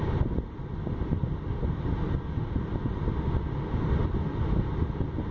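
Car's cabin blower fan running at maximum: a steady rush of air blowing out of the dashboard vent, with a rough low rumble.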